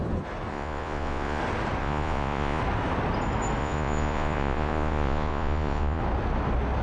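Steady low rumble of vehicle noise, an even hum and hiss with no distinct events.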